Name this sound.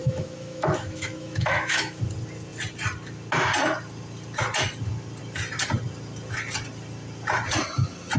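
kitchen utensils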